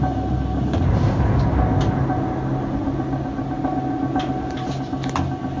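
Steady low hum and rumble inside a submarine's small metal compartment, with a faint steady tone over it and a few light knocks about four to five seconds in.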